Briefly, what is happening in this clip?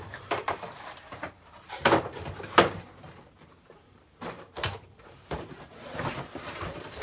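Cardboard box and inserts scraping, rustling and knocking as a boxed RC truck is pulled free and set on a wooden workbench, with several sharp knocks spread through.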